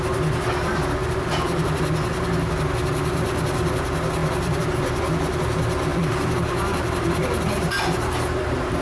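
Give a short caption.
Stiff bristle brush scrubbing soft pastel into paper: a dry, scratchy rubbing, with a few light clicks scattered through, over a steady hum.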